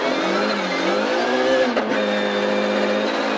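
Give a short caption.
Rally car engine heard from inside the cabin, accelerating hard through the gears on a snowy gravel road.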